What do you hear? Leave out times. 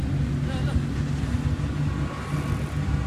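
A sailing yacht's inboard engine running with a steady low hum.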